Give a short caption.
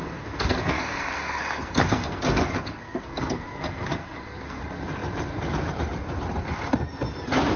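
Battle LET2 McNeilus ZR automated side-loader garbage truck at work: the engine running under a string of sudden hisses and clanks.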